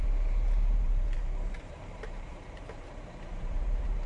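Vehicle engine running with a low rumble, heard from inside the cab as it drives slowly over a dirt yard. The rumble eases off about two seconds in and builds again near the end. A few faint clicks come through it.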